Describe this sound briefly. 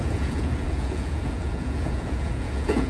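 A train running, heard from inside a passenger car.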